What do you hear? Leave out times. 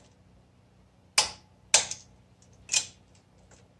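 Click-type torque wrench on the nuts of a BMW R90/6 cylinder head, clicking as the nuts are brought back to torque, with ratchet clicks in between. About a dozen sharp metallic clicks at irregular intervals.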